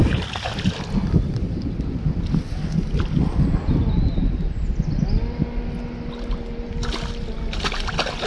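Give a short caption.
Rustling of bankside grass, camera handling noise and water splashing from a hooked fish being played at the bank.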